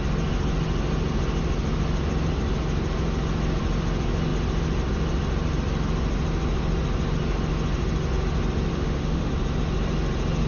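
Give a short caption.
Helicopter in flight, its engine and rotor running steadily: a constant low hum under loud, even noise, unchanging throughout.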